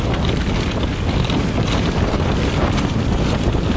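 Wind rushing over the camera microphone as a mountain bike descends at speed, with tyre noise on loose dirt and rocks and scattered clicks and knocks from the bike rattling over the rough track.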